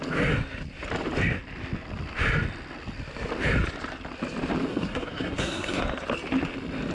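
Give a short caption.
Giant Reign Advance full-suspension mountain bike racing down a rough dirt trail: a steady rolling rumble from the tyres, broken by frequent irregular knocks and clatter as the bike takes bumps and roots.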